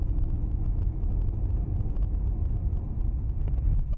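Steady low rumble of a car driving on a snowy road, heard from inside the cabin: engine and tyre noise.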